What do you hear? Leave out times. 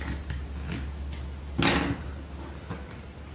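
Scattered light clicks and taps as a crochet hook presses thread down over the small nails of a string-art board.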